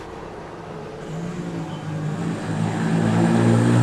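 A motor vehicle engine running at a steady pitch, growing steadily louder as it approaches.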